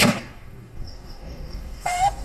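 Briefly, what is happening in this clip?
Italian greyhound whining.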